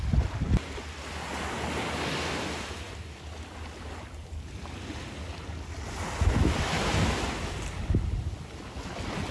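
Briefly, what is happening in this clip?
Sea waves washing onto the shore.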